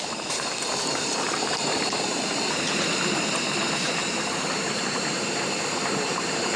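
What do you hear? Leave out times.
A pot of doenjang stew boiling, a steady bubbling.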